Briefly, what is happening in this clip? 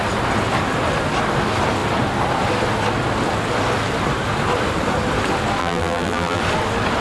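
Steady rush of water and wind noise on the microphone, with boat motors running underneath as a low, even hum.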